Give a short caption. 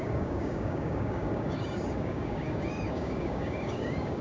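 Steady ocean surf washing on the beach.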